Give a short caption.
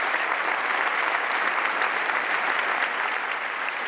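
An audience applauding, with many hands clapping steadily throughout.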